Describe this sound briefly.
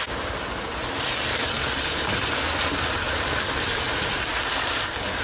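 Evaporated milk poured onto hot toasted coconut and sugar in a pan, sizzling loudly.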